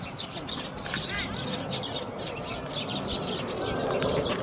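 Small birds chirping continuously, a dense run of short high chirps several times a second, with a single thud right at the start.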